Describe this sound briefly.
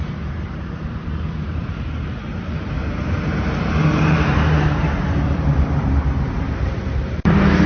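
Road traffic: motor vehicles running and passing.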